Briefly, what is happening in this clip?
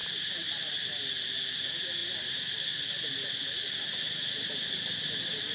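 Steady, unbroken high-pitched drone of an insect chorus, the kind made by cicadas or crickets in trees.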